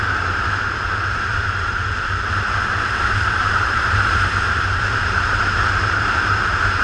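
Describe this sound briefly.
Motorcycle cruising at steady speed: wind rushing over the bike-mounted camera's microphone, a low rumble with the engine's drone running underneath.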